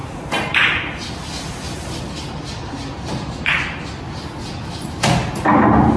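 Pool balls on a table: a sharp click as the cue strikes the cue ball about half a second in, then a ringing ball-on-ball click about three and a half seconds in as it meets the red 3-ball. Near the end come the loudest sounds, several knocks and a deep thud as the object ball drops into a pocket.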